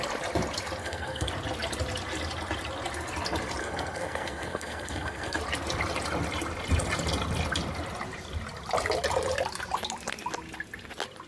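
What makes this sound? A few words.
water tap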